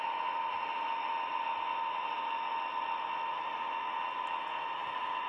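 O gauge model diesel locomotive running, giving a steady, even engine drone with a high hum over it.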